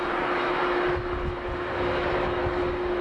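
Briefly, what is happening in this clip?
Boeing 767-300ER's twin turbofan engines running at low taxi power as the jet rolls and turns: a steady whine over a broad jet hiss and an uneven low rumble.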